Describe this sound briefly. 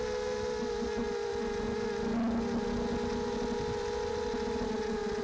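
Racing quadcopter's brushless motors and propellers whining steadily.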